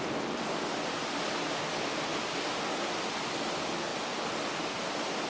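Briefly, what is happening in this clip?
Heavy storm rain pouring down in strong wind.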